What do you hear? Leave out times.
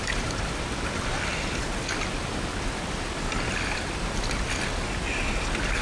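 Kayak paddle strokes: the blade dipping and pulling through calm water.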